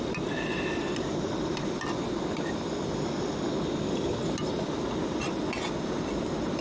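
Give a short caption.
Steady rushing of a mountain stream, with a few light clinks of metal mess tins and a spoon scattered through it.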